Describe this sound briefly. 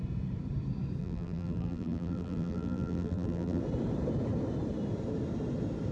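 MD-80 jet airliner rolling out on the runway after landing, heard inside the cabin.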